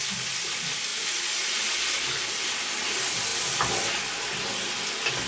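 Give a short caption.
Broth poured into a hot cast-iron Dutch oven of frying tomatoes and tomato paste.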